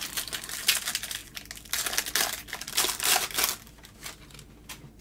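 Trading cards and pack wrappers being handled: crinkling and rustling with light card-on-card clicks, busy for about four seconds and then tailing off.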